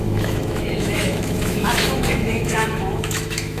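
Brief, untranscribed bits of speech over a steady low hum.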